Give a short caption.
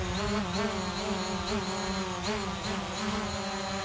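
Hubsan Zino Pro quadcopter's propellers buzzing as it hovers and flies low close by.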